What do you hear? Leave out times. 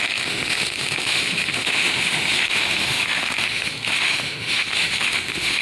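Dry potting materials being handled: a dense crackling rustle as coco peat is emptied from a woven plastic sack onto a heap of rice hull.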